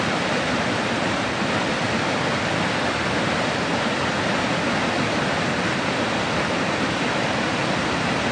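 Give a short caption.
Mountain creek tumbling over small rock cascades.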